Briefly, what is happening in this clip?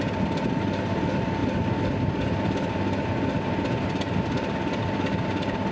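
Class 26 diesel locomotive idling at a standstill, its Sulzer engine running with a steady throb and a constant high whine over it.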